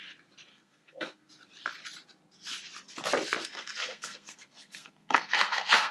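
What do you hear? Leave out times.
A card-covered Field Notes notepad being pushed into the snug sleeve of a leather wallet, with paper and card rubbing and scraping against the leather.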